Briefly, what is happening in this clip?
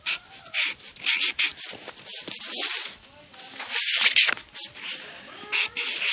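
Writing on paper.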